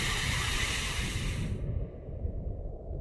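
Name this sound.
hiss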